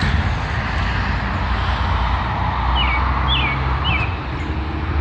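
Outdoor ambience with a steady low rumble and hiss. About two and a half seconds in, a bird gives three short falling chirps roughly half a second apart.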